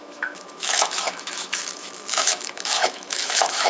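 Kitchen knife slicing through scallions onto a wooden cutting board: a run of crisp, crunchy cuts at an uneven pace, starting about a second in.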